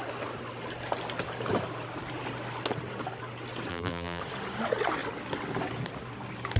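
Shallow floodwater sloshing and trickling around a wooden boat, with scattered light knocks and a few sharp knocks near the end.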